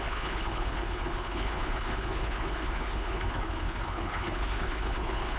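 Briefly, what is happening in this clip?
Honda J-series V6 idling steadily with the hood open.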